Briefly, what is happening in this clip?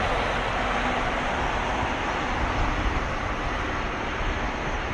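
Boeing 767-300ER twin turbofan jet engines at taxi thrust.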